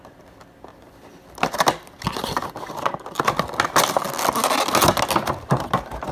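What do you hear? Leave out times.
Funko Pop window box being opened.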